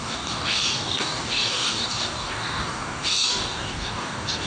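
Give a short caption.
Birds calling over and over.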